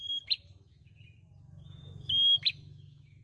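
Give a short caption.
Caged tailorbird (prenjak) calling with sharp, high repeated notes.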